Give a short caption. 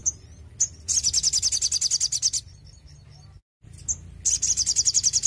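Caged male sunbird (sogon) singing.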